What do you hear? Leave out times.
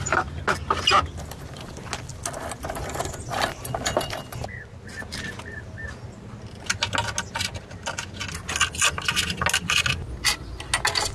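Hand tools and loose metal and plastic parts clicking, scraping and clattering as a rusty motorcycle's body panels are unscrewed and lifted off, with a few sharp knocks.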